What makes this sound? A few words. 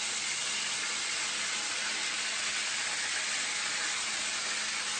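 frying fish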